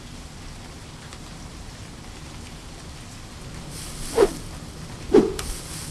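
A faint steady crackling hiss, then two quick whooshes about a second apart, each with a falling tone, the second the louder.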